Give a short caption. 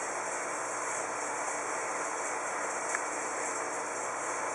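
Aquarium equipment running: a steady hiss with a faint low hum underneath.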